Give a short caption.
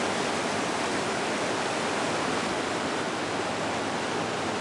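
Mountain river rapids.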